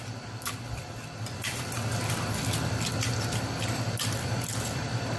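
Close-miked chewing of a sushi roll, with scattered wet mouth clicks and smacks, over a steady low hum.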